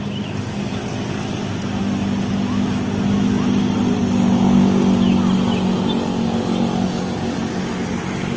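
Road traffic: a motor vehicle's engine passes close by, growing to its loudest about halfway through and then fading, over a steady background of traffic noise.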